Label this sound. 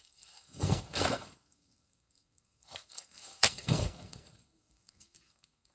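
scraping tool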